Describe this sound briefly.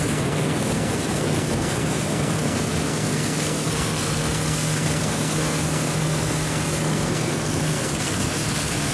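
Motorboats running at planing speed: a steady engine hum under the rush of water and wind.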